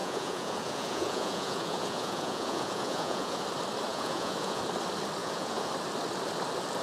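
Trout stream water rushing steadily.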